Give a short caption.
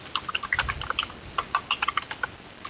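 Typing on a computer keyboard: faint, quick, irregular keystrokes.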